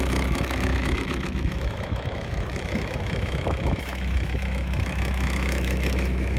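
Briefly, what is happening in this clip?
Perkins diesel engine of a 2017 Alpin M60 skid steer running.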